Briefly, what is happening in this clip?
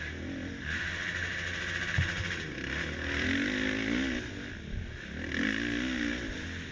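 Off-road dirt bike engine revving up and down over and over as the throttle is worked, with scattered knocks and rattles.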